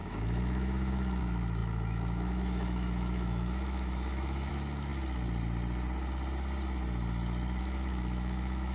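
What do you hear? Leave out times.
Diesel engine of a hydraulic excavator stuck in mud, running loudly under load, with its speed sagging and picking up again as the machine works to drag itself free.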